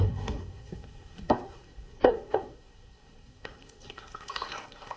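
A few plastic clicks and knocks as the caps come off, the loudest a sharp knock just after the start. About three and a half seconds in, water starts pouring from a plastic bottle into a steam inhaler's plastic water tank.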